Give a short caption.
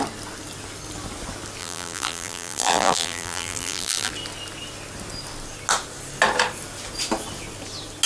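A handful of light clinks and knocks.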